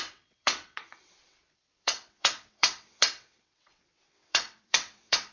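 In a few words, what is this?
hammer on anvil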